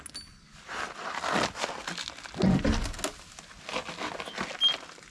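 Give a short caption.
Metal clicks and scrapes as the lug nuts come off a jacked-up truck's front wheel.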